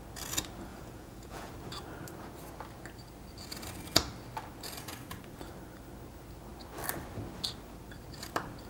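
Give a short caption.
Carving knife being pushed straight into a basswood block and cutting off small chips, making irregular short clicks and snaps as each cut goes in and the chips break free.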